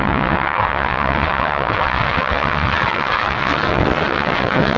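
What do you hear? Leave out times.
Eurofighter Typhoon fighter jet's engines running loudly as it flies past, a continuous jet noise that swells and eases as it passes.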